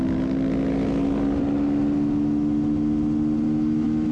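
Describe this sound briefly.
Enduro motorcycle engine running at steady road speed, with sudden jumps between riding clips.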